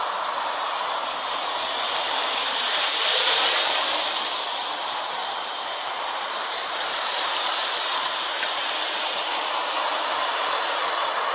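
Gaui 330X-S quadcopter's electric motors and propellers whining high-pitched in flight, swelling as it passes about two and a half seconds in and again a little past the middle, over a steady hiss.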